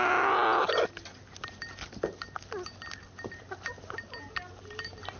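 A hen gives a loud, wavering squawk lasting about a second and a half near the start. Then chickens' beaks peck cheese grits from a plastic bowl in quick, irregular ticks, with a few soft clucks.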